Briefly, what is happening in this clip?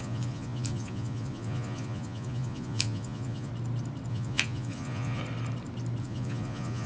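Hook pick working the pin stack of a Master Lock lockout-tagout padlock under light tension: faint scattered ticks and scrapes with about six sharper clicks, over a steady low hum.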